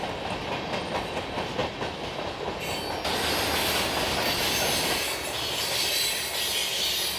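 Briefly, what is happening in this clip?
Freight cars of a Norfolk Southern train, covered hoppers and boxcars, rolling past close by: a steady, loud rumble of steel wheels on rail with clickety-clack over the rail joints.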